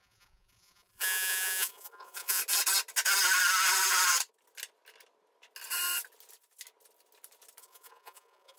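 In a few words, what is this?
cordless drill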